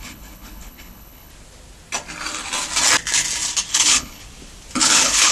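Firebricks scraping against one another as they are lifted off a brick furnace and stacked, three rough scrapes in the second half with a sharp knock about two and a half seconds in.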